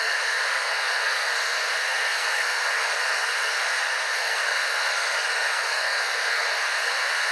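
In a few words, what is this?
hair dryer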